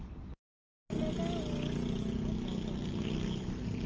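Steady engine and road hum inside a car on the road. It cuts out for about half a second just after the start, then comes back louder.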